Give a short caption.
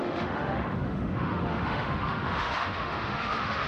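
McDonnell Douglas F/A-18C Hornet jets of the Blue Angels flying past: a loud, steady jet-engine noise.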